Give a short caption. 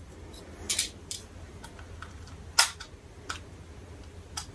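Sharp plastic clicks and snaps, about seven spread unevenly.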